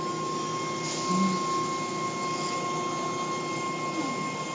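Automatic car wash tunnel machinery heard from inside a car: a steady mechanical hum with a constant high whine, and a brief hiss about a second in.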